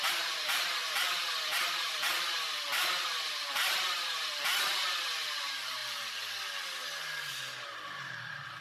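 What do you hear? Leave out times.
Drag-racing motorcycle engine on a dyno running down in pitch after a run, with a string of about nine sharp cracks that come slower and slower.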